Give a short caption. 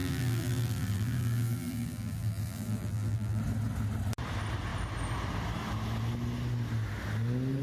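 Car engines idling with several short blips of revs, the pitch rising and falling. The sound is joined from separate clips.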